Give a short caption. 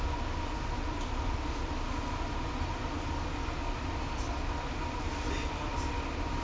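Dubai Metro train running along its elevated track, heard from inside the carriage: a steady low rumble with a constant thin whine. A few sharp clicks come late on.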